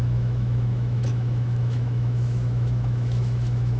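A steady low hum with a faint tick about a second in.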